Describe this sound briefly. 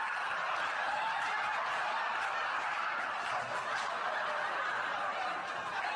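An audience laughing loudly and without break, a dense wash of many people's laughter.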